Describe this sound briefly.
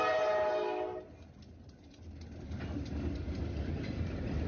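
Norfolk Southern freight locomotive's air horn sounding the grade-crossing signal as the train approaches: long, long, short, long blasts, each a multi-note chord.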